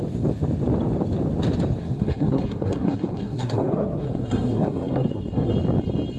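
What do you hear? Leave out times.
JCB 3DX backhoe loader's diesel engine running steadily under load while the backhoe arm digs a trench in dry soil.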